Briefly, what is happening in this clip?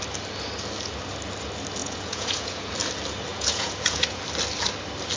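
Gloved hands squishing and mixing flaked mackerel with chopped onions and chilies in a plastic bowl.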